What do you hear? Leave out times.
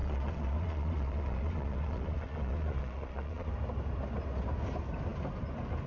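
Diesel engine of heavy earthmoving machinery running steadily, with a deep, continuous low rumble.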